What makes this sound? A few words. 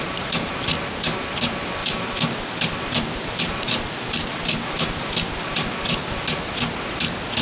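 clock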